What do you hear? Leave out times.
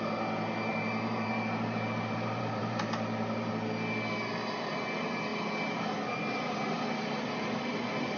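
Kirby Sentria II upright vacuum cleaner running steadily while pushed over carpet, a constant motor and fan drone.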